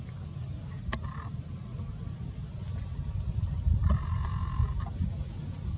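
Baby macaque crying: a short whining cry about a second in and a longer one, just under a second, about four seconds in, over a steady low rumble and a thin, steady high whine.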